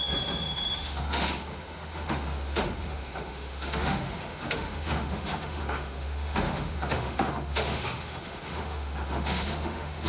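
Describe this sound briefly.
Garbage truck engine running steadily under many loud metal clanks and bangs.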